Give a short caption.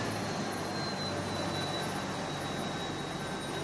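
Steady airport apron machinery noise, aircraft and ground-support equipment running: a low hum under an even rush.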